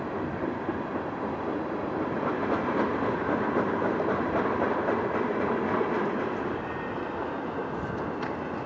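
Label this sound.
freight train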